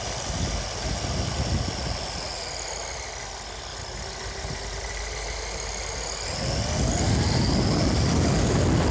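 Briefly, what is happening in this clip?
Electric motor and gears of an HSP 94123 radio-controlled car whining as it drives, heard on board.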